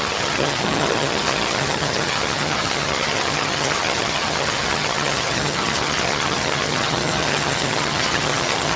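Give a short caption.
Steady rain falling in a dense, even hiss, with a few low rumbles underneath.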